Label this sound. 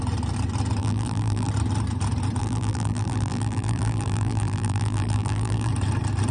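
car engine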